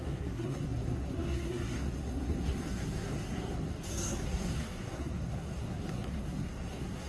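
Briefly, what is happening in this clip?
An engine idling with a steady hum, under a rough, gusting low rumble of wind on the microphone.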